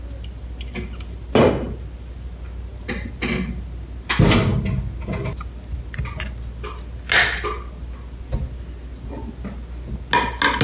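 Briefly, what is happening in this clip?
Tableware being handled on a stone counter: scattered sharp clinks and knocks of a glass and ceramic dishes.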